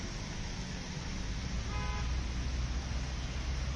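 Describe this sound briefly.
Traffic on a flooded, rain-soaked road.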